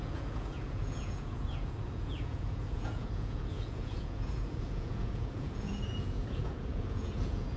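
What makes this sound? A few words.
freight train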